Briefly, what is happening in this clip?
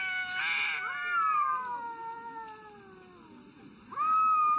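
Cats yowling at each other in a standoff.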